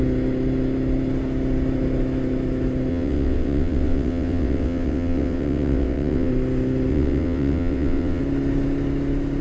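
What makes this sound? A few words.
motorcycle engine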